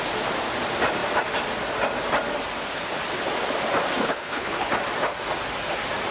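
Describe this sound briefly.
A diesel-hauled passenger train passing close by at speed along a flooded track. Its wheels throw up a loud, continuous rush of spray, with irregular clicks and clatter from the wheels on the rails as the coaches go by.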